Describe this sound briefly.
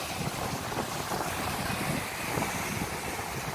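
Rough sea surging and breaking in white surf over the concrete blocks of a seawall, with wind gusting on the microphone.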